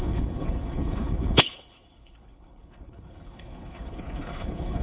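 Line-throwing gun fired once from the ship's deck, a single sharp crack about one and a half seconds in, sending a heaving line ashore for mooring. Wind buffets the microphone before the shot.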